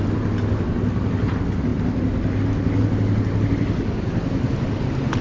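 A steady low mechanical hum under even background noise, with no distinct events.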